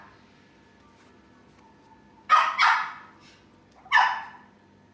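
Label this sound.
dog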